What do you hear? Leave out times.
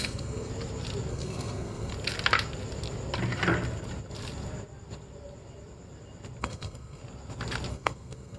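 Dry gym chalk blocks being snapped and crushed by hand into a small plastic basket: irregular crunches and sharp cracks as the chalk crumbles.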